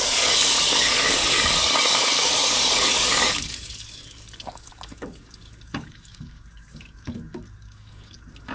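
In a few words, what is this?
garden hose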